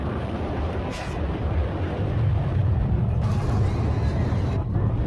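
Incredicoaster steel roller coaster train running along its track, heard on board: a steady low rumble with wind rushing over the microphone, growing louder and hissier about three and a half seconds in for a second or so.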